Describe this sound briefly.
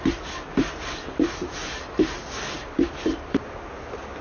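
A wooden rolling pin rolling out lavash dough on a floured wooden board: rubbing with irregular knocks of wood on wood.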